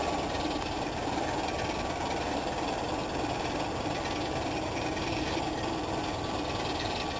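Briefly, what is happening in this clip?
Diesel engine of a BR Sulzer Type 2 (Class 24/25-type) locomotive running with a steady drone.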